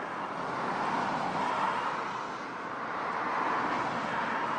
Manchester International Airport - Ringway Road
On Ringway Road, facing runway 23R.